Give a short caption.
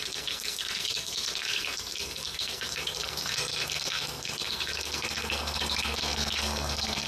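Squares of bread topped with minced pork deep-frying in a wok of hot oil: a steady, dense sizzle full of fine crackles and pops.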